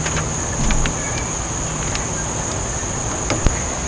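Jeep CJ7 engine idling with a low, steady rumble, freshly leaned out on its Weber 32/36 carburetor, under a steady high insect drone. Two sharp clicks come near the end.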